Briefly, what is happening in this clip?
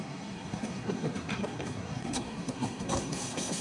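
Wooden jig parts and a metal stop block being handled and set on a table saw, with scattered knocks and clicks.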